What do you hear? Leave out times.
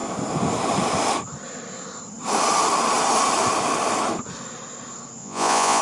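A person blowing in long, hard breaths onto glowing embers to fan them into flame.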